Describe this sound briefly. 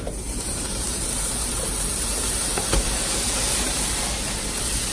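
Grilled cheese sandwiches sizzling in a frying pan.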